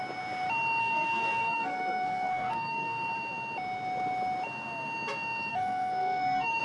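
A two-tone siren alternating between a high and a low note, about one note a second, over a steady noisy background.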